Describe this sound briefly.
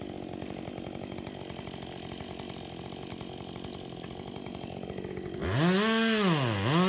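Two-stroke chainsaw idling steadily.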